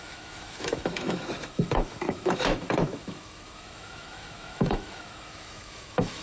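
Irregular sharp knocks and clicks: a quick cluster over the first few seconds, then two single knocks a second or so apart.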